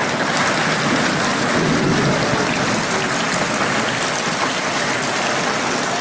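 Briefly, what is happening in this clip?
Heavy cloudburst rain pouring onto a flooded street: a steady, dense hiss of drops striking standing water.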